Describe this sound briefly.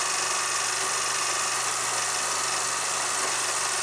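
Old optical-sound film running through a projector: a steady hiss with a constant low hum underneath and an even mechanical whir.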